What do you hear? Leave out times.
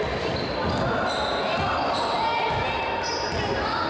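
Basketball bouncing and being dribbled on a wooden gym floor during play, with sneakers squeaking and players' and spectators' voices calling out, all echoing in a large sports hall.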